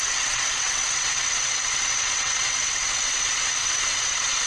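Cordless drill running steadily at full speed, a high, even motor whine.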